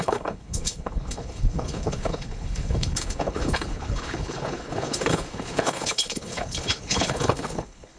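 Anchor chain rattling and clinking as it is handled and pulled out of a plastic storage bin, in many short irregular clinks, over a steady low rumble.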